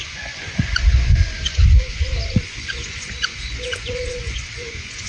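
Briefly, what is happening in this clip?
Birds calling in the open air.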